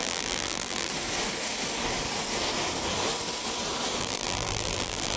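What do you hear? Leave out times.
Chengdu J-20 fighter's jet engines running at idle on the ground before taxiing: a loud, steady rush with a high, steady whine over it.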